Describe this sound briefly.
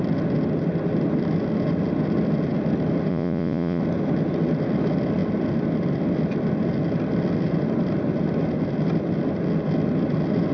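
Cabin noise of a Boeing 737-700 climbing out just after takeoff: its CFM56-7B turbofan engines running steadily at climb thrust, with airflow along the fuselage, heard from a seat over the wing as an even, low rushing noise.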